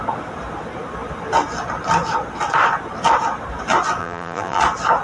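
A knife chopping garlic on a plastic cutting board: a run of sharp taps, about two a second, starting about one and a half seconds in, the loudest about two and a half seconds in.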